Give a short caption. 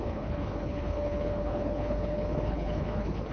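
Scania DC9 9-litre six-cylinder diesel and ZF five-speed automatic of a Scania K94UB bus running under way, heard from on board as a steady drone.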